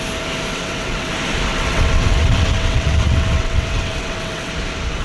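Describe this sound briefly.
Airbus A321's twin jet engines running at idle with a steady whine over an uneven low rumble, as the airliner starts to taxi.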